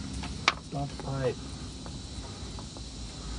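Steady faint high chirring of insects. A short muffled voice comes in about half a second in, just after a single sharp click.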